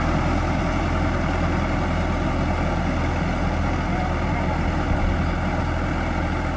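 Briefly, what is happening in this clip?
Mahindra Arjun 555 DI tractor's four-cylinder diesel engine running steadily under load while working a flooded field.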